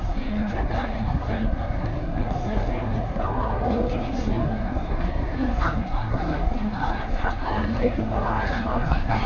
Tamsui Line, Taipei City, Taiwan - In the MRT